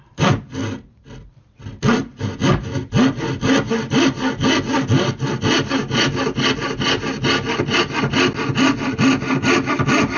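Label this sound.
scroll saw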